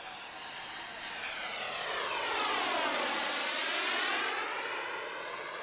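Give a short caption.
EvoJet 220 turbine of a giant-scale RC Fiat G91 model jet running in a flyby.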